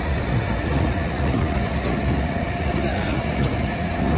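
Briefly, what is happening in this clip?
Steady airport apron machinery noise: a constant low rumble with a faint steady whine running through it.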